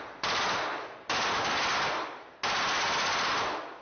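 Fully automatic rifle fire in short bursts: the tail of one burst, then three more bursts of about a second each in quick succession.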